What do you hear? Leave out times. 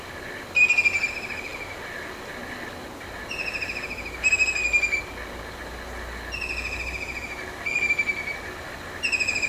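A bird calling over and over.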